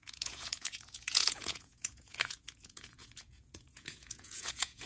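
A Garbage Pail Kids trading-card pack's foil wrapper being crinkled and torn open by hand: a run of irregular crackles and rips.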